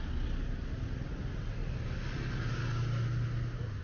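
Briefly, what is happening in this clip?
Busy street traffic running steadily past.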